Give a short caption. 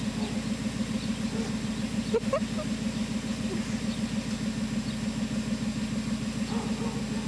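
Engine idling steadily with a low, even hum. A few short, faint bird chirps come through now and then.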